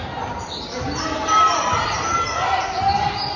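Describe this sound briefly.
Basketball bouncing on a hardwood gym court amid overlapping voices of players and spectators, echoing in a large hall.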